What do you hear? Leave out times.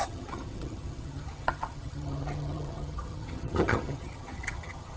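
Hands working on a Flysky FS-ST8 radio control transmitter: scattered small clicks and taps of its plastic case and small switch parts as a switch is fitted.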